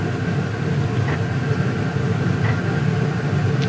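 Diesel parking heater running: a steady low hum from its fan and burner, with a light tick from the fuel pump about every second and a half.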